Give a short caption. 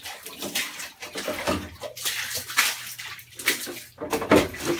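Water from plastic buckets splashing and sloshing onto a tiled bathroom floor during cleaning, in irregular bursts with short pauses.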